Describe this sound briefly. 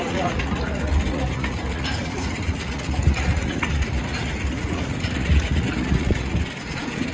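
Outdoor ambience heard while cycling.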